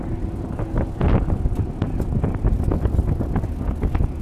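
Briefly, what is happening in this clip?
Onboard sound of a Mazda MX-5 race car at speed: engine and road noise with wind buffeting the microphone and frequent short rattles and knocks from the stripped cabin.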